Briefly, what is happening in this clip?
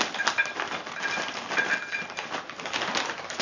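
Plastic snack bag crinkling loudly as it is torn open. After a short pause it rustles and crackles again as the corn puffs are shaken out of it onto a plate.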